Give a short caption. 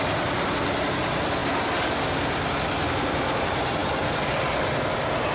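Heavy tractor-trailer hauling a subway car on a multi-axle lowboy trailer rolling past: diesel engine running under a steady wash of tyre and road noise, with a thin steady high whine above it.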